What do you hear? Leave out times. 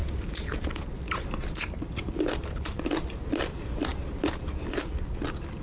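Close-miked chewing and biting of rice with palava sauce and chicken drumstick, eaten by hand.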